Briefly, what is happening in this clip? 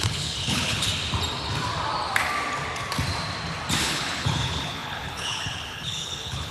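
Volleyball being struck during a rally in a large sports hall, with sharp slaps of hands on the ball.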